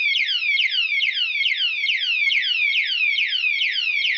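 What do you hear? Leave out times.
Security alarm padlock's built-in siren. It gives two short, high beeps.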